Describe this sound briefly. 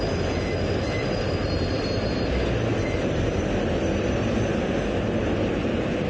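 Slow-moving BRNA flat wagons rolling while long steel rails slide off them and drag over the ballast during rail unloading: a steady, continuous scraping and grinding of steel.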